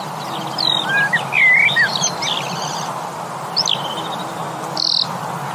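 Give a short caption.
Songbirds singing and calling: scattered short chirps and whistles.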